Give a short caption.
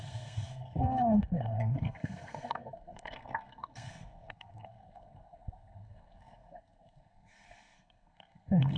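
Scuba diver breathing through a regulator underwater: short hissing inhales and bursts of bubbling exhales, about three breaths.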